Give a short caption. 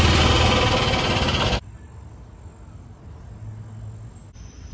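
Golf cart driving.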